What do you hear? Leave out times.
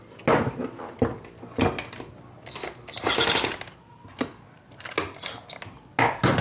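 Cordless drill with a long bit running in short bursts, driving the screws that close the housing of a rewound electric motor.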